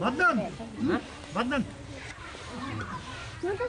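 Men's voices in a few short, brief utterances during the first half, followed by a soft hiss.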